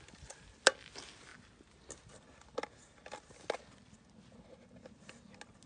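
A few scattered knocks and clinks of a metal skimmer against a cast-iron kazan, the loudest about a second in, then a small cluster around three to four seconds in.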